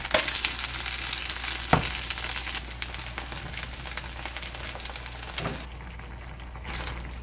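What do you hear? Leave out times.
Food sizzling in a frying pan, with scattered knocks of a cooking utensil.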